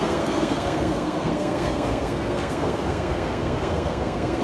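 London Underground Piccadilly line train pulling into an underground platform, a steady loud rumble of wheels on rails.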